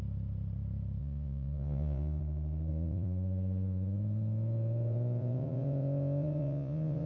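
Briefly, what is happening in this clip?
Lexus IS350's 3.5-litre V6 through an HKS Hi Power cat-back exhaust with an Invidia mid-pipe, heard at the muffler tip on the move.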